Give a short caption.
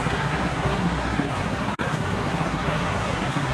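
Steady rushing ambient noise, even and continuous.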